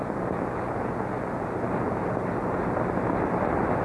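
Steady hiss and rumble of an old, worn television soundtrack, with no distinct sound standing out.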